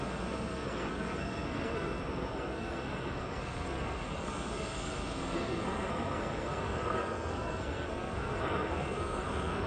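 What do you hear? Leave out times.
Boeing 737 jet airliner's engines during approach and landing.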